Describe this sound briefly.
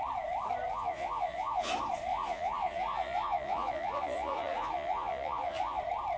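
Ambulance siren in a fast yelp.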